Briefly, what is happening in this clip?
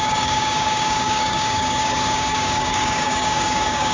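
Mil Mi-35M attack helicopter in steady cruise flight, heard from on board: a constant turbine whine from its twin turboshaft engines over an even rushing of rotor and airflow noise.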